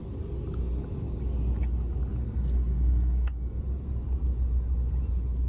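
Steady low rumble inside a car cabin, with a few light clicks.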